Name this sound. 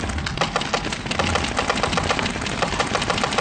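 paintball marker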